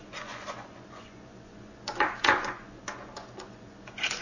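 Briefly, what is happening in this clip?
Small metal objects—brass wax-seal stamps with wooden handles and a copper wax-melting spoon—being picked up and set down on a table one after another: irregular clinks and taps, some sharper than others.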